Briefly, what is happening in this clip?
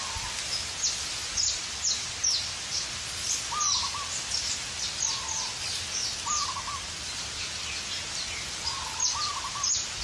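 Morning birds calling.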